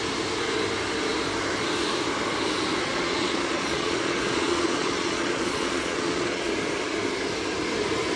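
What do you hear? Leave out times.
Blow dryer running steadily, blowing air through a freshly bathed dog's wet long coat.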